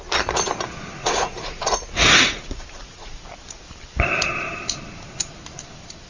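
Light clicks and taps of styrene plastic model-kit parts being handled and tried against a plastic chassis, with a soft rustling hiss about two seconds in.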